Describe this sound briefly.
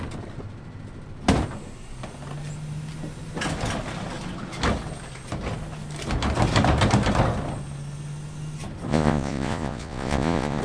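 Autocar ACX garbage truck with a McNeilus rear-load body running.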